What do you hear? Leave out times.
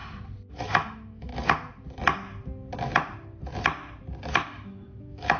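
Kitchen knife slicing a red onion on a wooden cutting board, each cut ending in a sharp knock of the blade on the board.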